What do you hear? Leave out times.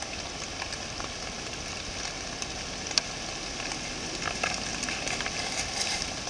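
Steady hiss from a trail camera's microphone.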